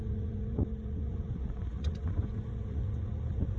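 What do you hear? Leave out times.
Diesel engine of a ready-mix concrete truck idling: a steady low rumble with a constant hum, and a few light knocks over it.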